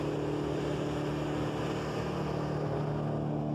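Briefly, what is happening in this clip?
Diesel engines running steadily: an Avant 640 compact loader's engine.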